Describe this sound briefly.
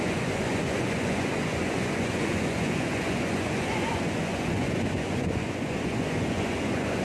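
Waterfall water rushing steadily.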